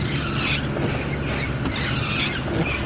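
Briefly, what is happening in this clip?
A vehicle driving along a wet street, its engine a steady low hum.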